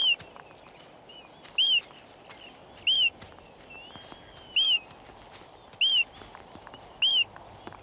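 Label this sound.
albatross chick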